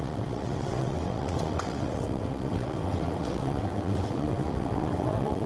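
Steady low rumbling background noise of a restaurant dining room, with a couple of light clicks near the start and about one and a half seconds in.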